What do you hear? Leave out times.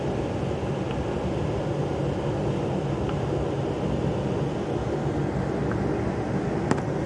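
Steady low rumbling background noise.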